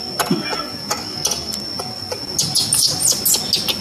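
A steady high-pitched insect drone, with short sharp high clicks and squeaks scattered through it and a quick flurry of them about two-thirds of the way in.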